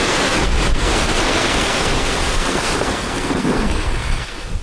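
Wind buffeting the microphone over the wash of waves on the beach, with a gust about a second in.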